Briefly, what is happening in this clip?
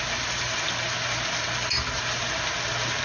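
Chicken pieces and chopped garlic sizzling steadily in oil in a nonstick wok.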